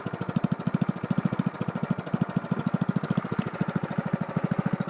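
Lawn tractor engine running with a fast, even pulsing beat.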